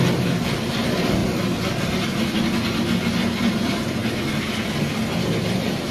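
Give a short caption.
Marx Commodore Vanderbilt tinplate toy locomotive running forward on three-rail tinplate track.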